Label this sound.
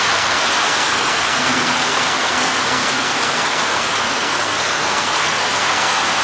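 toy train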